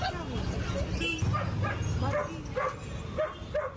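Puppies yipping repeatedly: short, high, arched yelps about three a second.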